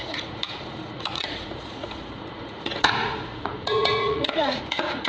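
Metal spoon scraping and knocking against a steel pot and grinder jar while ground kabab mixture is scooped out, in scattered clicks and knocks.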